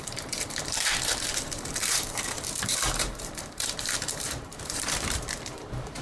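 Foil trading-card pack wrapper being torn open and crinkled by hand, a run of short, sharp crackles at irregular intervals as the cards are pulled out.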